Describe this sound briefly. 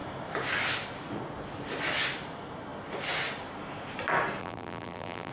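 Kitchen knife slicing through a raw mahi-mahi fillet into the wooden cutting board.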